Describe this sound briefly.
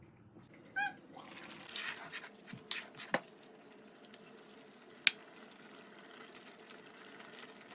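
Cooking sounds in a coated frying pan. A quick run of taps and scrapes comes first.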